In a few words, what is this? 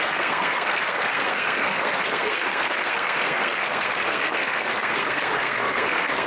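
audience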